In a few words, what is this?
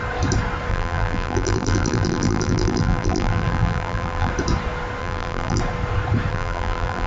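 computer mouse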